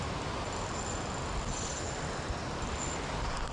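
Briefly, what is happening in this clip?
Steady rushing noise of water flowing below a spillway, heavy in the low end.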